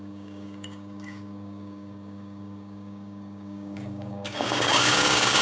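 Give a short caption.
Sewing machine stitching fast in free-motion embroidery, filling a leaf shape with satin stitches.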